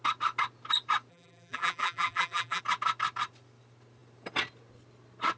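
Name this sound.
hand file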